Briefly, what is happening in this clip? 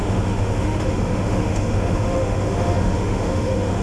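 Steady low hum of kitchen ventilation.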